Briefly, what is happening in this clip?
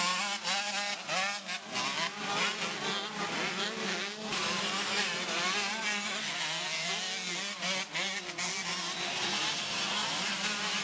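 Several motocross dirt bikes racing past, their engines revving up and down as the riders work the throttle through the corners.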